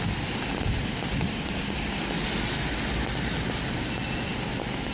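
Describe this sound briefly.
Steady rain falling, with frequent sharp ticks of single drops striking close by, over a low rumble.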